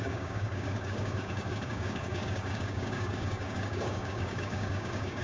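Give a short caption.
Stroked big-block Chrysler 440 V8, bored and stroked to 496 cubic inches, with three Stromberg 97 carburetors on an Offenhauser six-pack manifold, idling steadily through its exhaust.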